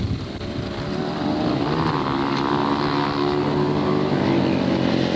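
Dirt-track racing motorcycle engine growing louder as the bike comes closer, its pitch falling slightly near the end as it goes past, with other bikes running further off.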